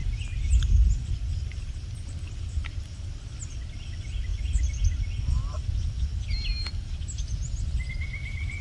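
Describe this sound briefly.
Wild birds calling across open lakeshore: many short high chirps, trills and whistles scattered throughout.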